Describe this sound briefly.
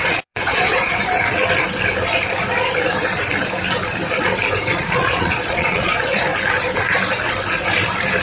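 Field-bean curry simmering in an open steel pan on a gas burner.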